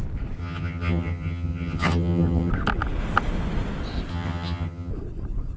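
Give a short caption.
Wind buffeting a pole-held action camera's microphone in tandem paraglider flight: a steady low rumble.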